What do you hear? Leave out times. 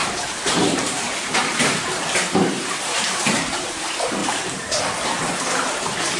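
Rowboat oars dipping and splashing in cave water, with steady lapping and a string of irregular louder splashes.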